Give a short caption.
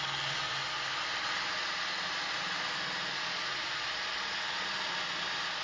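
Cordless drill spinning a sanding drum.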